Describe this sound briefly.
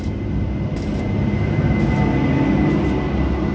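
Electric arc welding on a steel exhaust pipe: the arc crackling and spitting in irregular short snaps over a steady low hum.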